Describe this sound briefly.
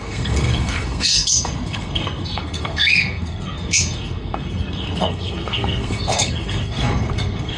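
Small aviary birds, Java sparrows and finches, chirping in short, scattered calls with bursts of wing fluttering.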